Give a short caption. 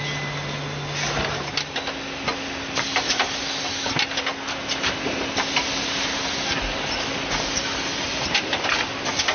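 Printing-plant machinery running with a steady hum and frequent clicks and clatter.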